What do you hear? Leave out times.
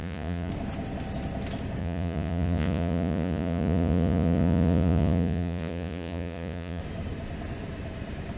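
MAN NG 313 articulated city bus running, heard from inside the passenger cabin.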